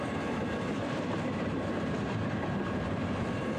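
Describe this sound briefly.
Freight train of double-stacked container cars passing close at speed.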